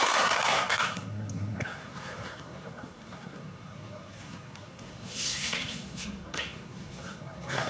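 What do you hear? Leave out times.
A rampful of marbles released at once, clattering down a wooden wave-slope ramp into the bed of a plastic toy dump truck.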